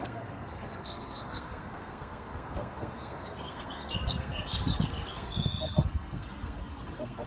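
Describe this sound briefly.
Songbirds singing.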